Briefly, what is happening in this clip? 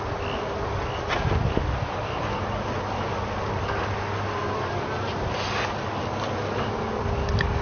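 Honey bees buzzing around an opened hive in a steady, even hum.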